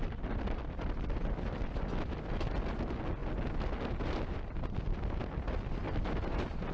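Wind buffeting hard on a microphone held out of a moving train's window, a loud, irregular rumble over the train's running noise.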